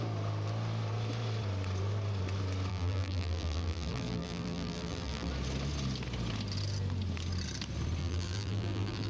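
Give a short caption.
Off-road vehicle's engine working hard up a dirt trail, its pitch rising and falling several times as the throttle opens and eases, over a constant rushing noise of the ride.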